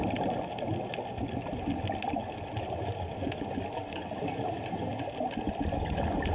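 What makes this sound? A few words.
scuba bubbles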